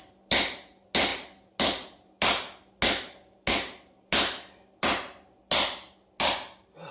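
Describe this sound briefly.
Hammer striking a steel rod held in an anchor hole in a concrete floor.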